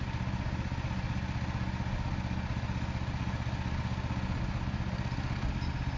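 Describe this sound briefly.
Engine of an MT8-070 Mini two-wheel walk-behind tractor running steadily while pulling a plough.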